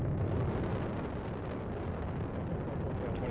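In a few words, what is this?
rocket launch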